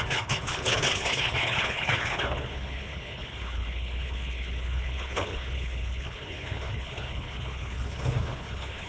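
Kobelco SK200 hydraulic excavator's diesel engine running, opening with a loud clattering, rushing burst for about three seconds, then a steady low drone with a couple of single clanks.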